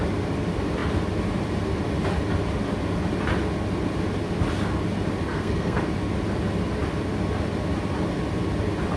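Indesit IDC8T3 condenser tumble dryer running mid-cycle: a steady rumbling hum from the motor, fan and turning drum, with a few light knocks scattered through it.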